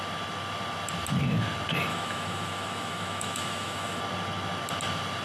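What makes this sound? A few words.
computer mouse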